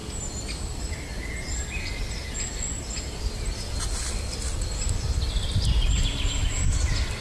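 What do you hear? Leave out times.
Several songbirds singing and calling, many short high chirps and warbles overlapping throughout.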